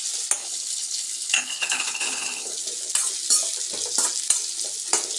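Shallots, dried red chillies and coconut pieces frying in coconut oil in a steel kadai, with a steady sizzle. A steel spatula stirs them, scraping and knocking against the pan every second or so.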